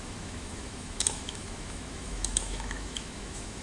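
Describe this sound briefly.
Computer mouse and keyboard clicks over faint room hiss. There are a few single clicks.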